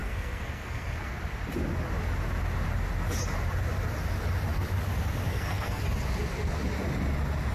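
Outdoor background noise: a steady low rumble with faint voices of people nearby and a couple of brief clicks.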